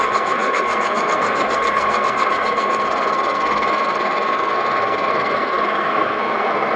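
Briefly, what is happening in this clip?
Lodge & Shipley metal lathe running while a tool faces off a spinning brass nut blank, a steady mechanical whine with cutting noise, sped up two and a half times.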